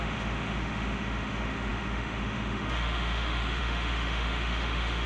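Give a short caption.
John Deere 4066R compact tractor's diesel engine running steadily with a low throb.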